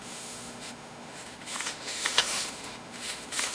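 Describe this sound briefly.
Pages of a lined paper notepad being flipped and riffled by hand: irregular papery rustles with sharp flicks, in bursts with short pauses.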